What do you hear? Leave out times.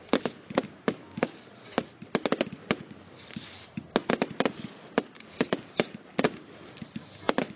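Aerial fireworks bursting.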